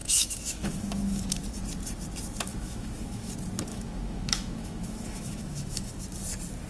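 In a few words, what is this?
nail sanding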